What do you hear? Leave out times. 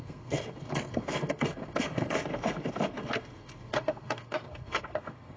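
Hand ratchet clicking in quick runs as 8 mm bolts are backed out of a crankcase ventilation filter housing.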